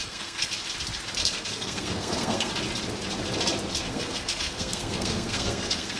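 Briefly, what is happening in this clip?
Heavy rain falling, with a dense patter of close drops over a steady low rumble.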